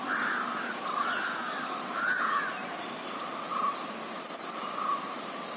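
Wild birds calling: a run of repeated rising-and-falling mid-pitched calls, and two short loud bursts of rapid high chirps, one about two seconds in and one near five seconds.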